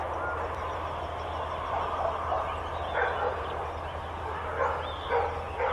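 Many kennelled dogs barking and yelping at once in a constant, overlapping din, with single louder barks standing out every second or so.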